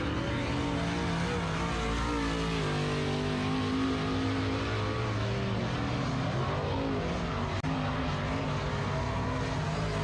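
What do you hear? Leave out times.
Several dirt late model race cars running laps together, their engines overlapping and rising and falling in pitch as they lap the track.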